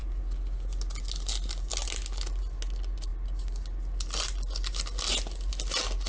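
Foil wrapper of a trading-card pack being torn open and crinkled, in several short rustling bursts, the loudest near the end.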